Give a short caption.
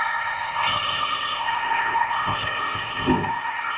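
A truck engine running.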